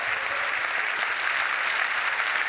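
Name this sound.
applause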